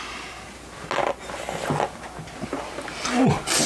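A single sharp click about a second in, from a plastic game miniature being set down on the board, with a few fainter handling taps after it. Near the end come a short low vocal grunt and a brief breathy noise.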